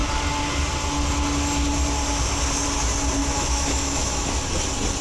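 Several BNSF diesel-electric freight locomotives passing at speed under power: a steady engine drone with a low rumble and a constant hiss.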